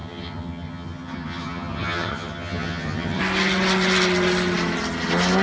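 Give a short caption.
Engine and propeller of a 2.7 m Pilot-RC 330 SV radio-controlled aerobatic model airplane flying overhead.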